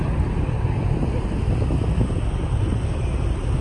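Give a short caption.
A car engine idling with a steady low rumble, with people talking in the background.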